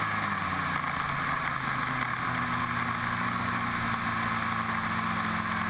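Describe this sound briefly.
Ski-Doo snowmobile engine running at speed along a snowy road, with wind and track noise. The engine note drops and climbs back several times as the throttle is eased off and reapplied.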